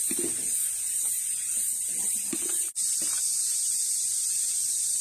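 A steady high hiss, with a few soft knocks and scrapes of a spoon scooping chopped-chili bean paste into a glass jar. The hiss drops out for an instant about halfway through.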